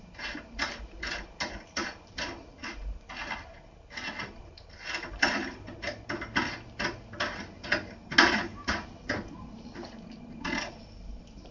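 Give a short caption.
Small metallic clicks and rattles from a tin-foil impression pick being worked inside a brass TESA euro cylinder.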